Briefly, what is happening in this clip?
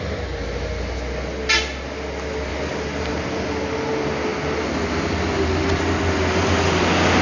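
Diesel trucks running through a hairpin bend, their engine drone shifting in pitch as they pass.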